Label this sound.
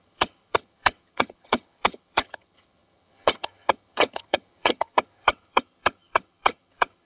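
hatchet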